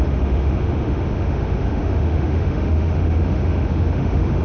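Airbus A380's jet engines at taxi power, a steady low rumble as the airliner rolls slowly along the taxiway.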